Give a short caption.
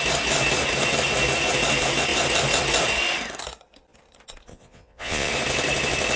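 Electric hand mixer running at steady speed with a high motor whine, its beaters whipping cream with powdered sugar and vanilla into chantilly.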